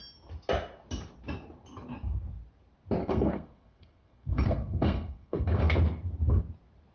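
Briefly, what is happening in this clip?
Metal hand tools clinking and clanking against metal as bolts are worked on a tractor: irregular knocks and rattles with a few short ringing clinks.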